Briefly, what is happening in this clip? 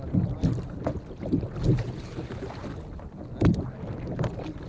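Wind buffeting the camera's microphone as a low, uneven rumble, with small waves slapping and lapping against a plastic sit-on-top kayak's hull in irregular knocks.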